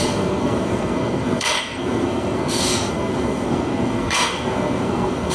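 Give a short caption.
Heavily loaded barbell set back down on a rubber gym floor between deadlift reps.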